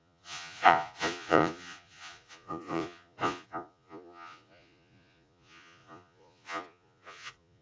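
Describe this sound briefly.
Cookware being handled on a gas stove: a nonstick frying pan and a steel plate knocked and set down, with dried red chillies put in and moved about.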